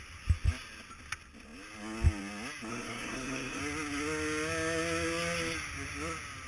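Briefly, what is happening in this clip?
KTM 150 SX two-stroke motocross engine being ridden hard, its pitch climbing and dropping back again and again as it is revved out and shifted.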